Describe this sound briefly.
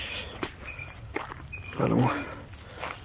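Scuffing footsteps and handling noises on grass and dirt.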